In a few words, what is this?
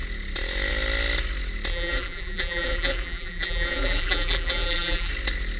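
paramotor engine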